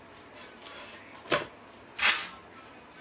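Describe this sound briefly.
A few short crunches and knocks as a baked thin-crust pizza is handled and its crisp crust lifted on a wooden pizza peel.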